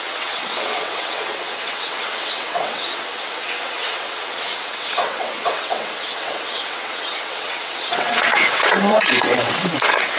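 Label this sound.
stirring spoon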